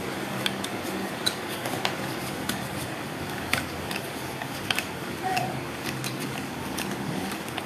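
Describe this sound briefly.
Scattered light clicks and rattles from the plastic clips and straps of a phone chest-mount harness being handled and fitted, over a steady low hum.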